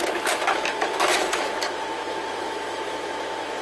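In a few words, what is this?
sound effect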